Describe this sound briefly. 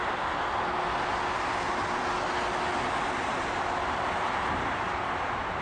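Steady rushing jet engine noise from an airliner at the airport.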